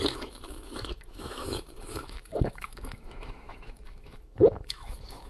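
Biting and chewing slushy ice frozen in a water bottle, with irregular crunching and a sharp, loud crunch about four and a half seconds in.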